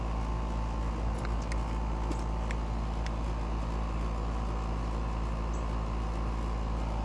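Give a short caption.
Outdoor air-conditioner condensing unit running: a steady hum from the compressor and condenser fan.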